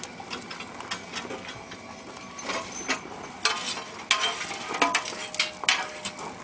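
Irregular metal clinks and knocks as iron bars and tongs strike and lever a steel ring hung on a chain over a fire, some hits ringing briefly. The knocks come thicker and louder from about two and a half seconds in.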